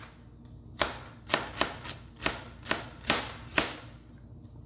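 Chef's knife slicing a red onion on a plastic cutting board: about seven sharp knocks of the blade on the board, starting about a second in and stopping near four seconds.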